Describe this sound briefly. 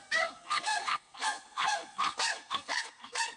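Chimpanzee calling.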